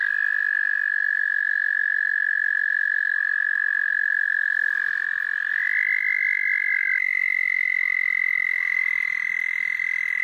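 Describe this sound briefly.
A chorus of American toads trilling.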